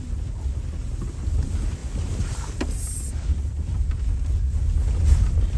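Wind buffeting the microphone as a steady low rumble, with a brief click about three seconds in.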